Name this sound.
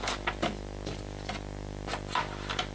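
vacuum cleaner parts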